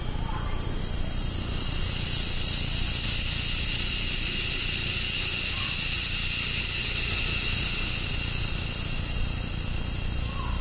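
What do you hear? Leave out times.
Baking soda fizzing in a glass of 25% vinegar.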